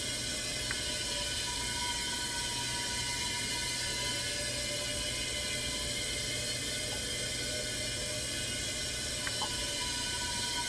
Crescent Heights, Calgary, AB, Canada - Atco Gas thing in front of a parkade with strangely large security cameras
Hissing Atco Gas thing that turned on as I wandered out of the parkade. The parkade had two humongous black security cameras that intimidated me. The balcony on top had its lights on and there was a large indoor plant inside, and you could only see in when you stood a certain way because of the angled blinds.
Zoom H4n Recorder